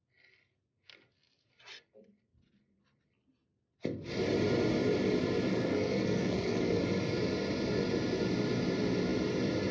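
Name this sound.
pressure washer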